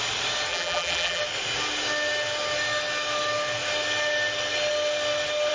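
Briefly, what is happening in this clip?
CNC router spindle running with a steady high whine while the router bit mills a carved relief into a wooden panel, the cutting adding a constant hiss.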